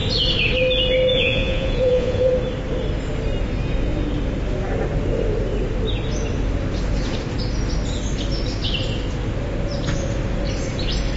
R4 00319-3 FR DawnChorus
Spring dawn chorus in Nice city (3rd file).
I made this recording during a warm spring morning at about 6:45AM (just after sunrise), from the 4th floor of a building located in Nice (South-East of France).
One can hear birds chirping, doves warbling and flying, some cars passing by slowly from time to time, and a happy dog at 4’21’’.
Recorded in April 2022 with a Centrance MixerFace R4R and Rode NT5 MP + NT45O capsules in AB position (about 30cm).
Fade in/out applied in Audacity.
barking, birdsong, blackbird, cars, chirping, great-tit, spring, town, tweet